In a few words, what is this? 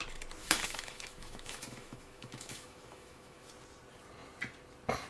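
card pack wrapper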